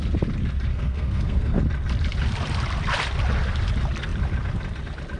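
Wind buffeting the microphone aboard a boat at sea: a steady low rumble with a few light knocks and a brief louder gust a little past the middle.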